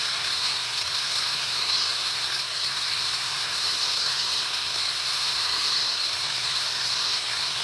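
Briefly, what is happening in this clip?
A motor-driven buffing wheel runs steadily while a small lighter part is pressed against it and rubbed.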